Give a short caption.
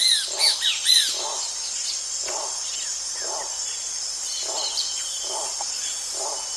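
Rainforest ambience.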